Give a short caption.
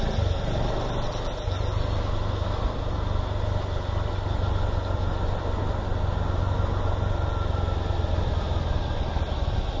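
Motorcycle engine running steadily under way, with wind rushing over the rider-worn microphone.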